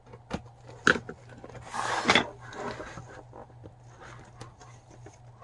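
Hands struggling to open a cardboard box lid: a few sharp clicks and knocks, then a short crackling scrape of cardboard about one and a half seconds in, with lighter handling ticks after.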